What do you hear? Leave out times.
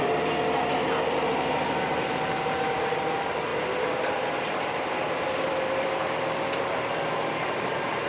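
Diesel railcar pulling away from a station, heard from inside the passenger car: the engine runs under load while a whine rises slowly and steadily in pitch as the train gains speed.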